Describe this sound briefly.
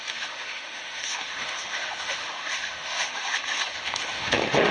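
Sea water rushing and splashing against the hulls of a double canoe sailing under way.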